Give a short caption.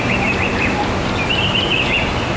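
Steady low hum and hiss.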